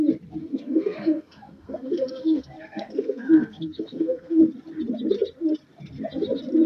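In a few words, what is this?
pigeon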